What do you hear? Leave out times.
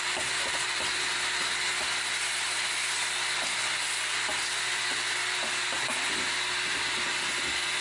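Vacuum cleaner running with a steady whine as its hose nozzle sucks sawdust off a freshly CNC-carved wood relief, with scattered ticks.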